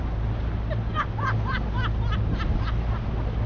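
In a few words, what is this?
splash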